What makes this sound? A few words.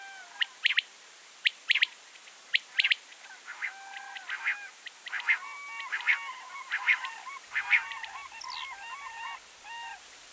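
crane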